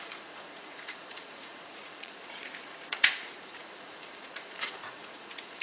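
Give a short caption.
Raw cauliflower florets being snapped off the head by hand: a few irregular crisp snaps and cracks.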